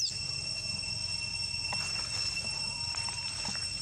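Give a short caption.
Steady high-pitched insect drone.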